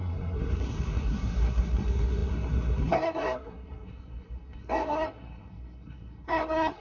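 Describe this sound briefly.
Diesel locomotive horn sounding a run of about nine short blasts as the CSX GP38 locomotives move through the grade crossing. Before the horn, a loud low rumble drops off suddenly just as it begins. After it, the rumble of the locomotives' EMD diesel engines builds as they roll through.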